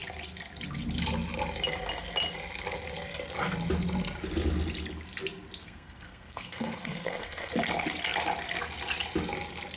Sound effects > Natural elements and explosions
WATRMvmt water movement glass MPA FCS2
water being moved in a glass
manipulated, water